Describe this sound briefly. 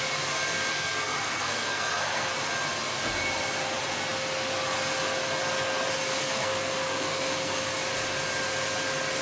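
Vacuum cleaner running steadily, its motor giving a constant whine over a loud rushing hiss.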